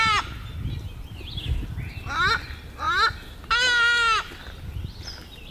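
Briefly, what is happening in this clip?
A bird calling loudly in nasal, many-overtoned notes.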